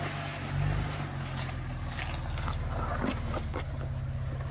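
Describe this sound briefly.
4x4 vehicle's engine running at low revs, with a few knocks and clicks.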